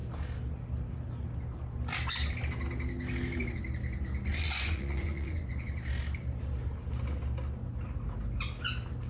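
Monk and nanday parakeets giving short, harsh squawks now and then, loudest about two and four and a half seconds in, over a steady low rumble.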